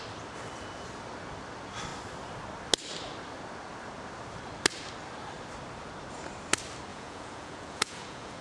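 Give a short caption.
Hand strikes smacking a leather focus mitt.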